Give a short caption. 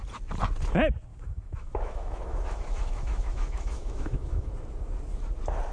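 Hunting dog panting hard, close by, after a retrieve, over a steady low rumble.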